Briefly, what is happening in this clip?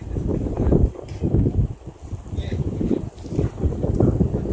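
Wind buffeting the microphone in irregular low rumbling gusts.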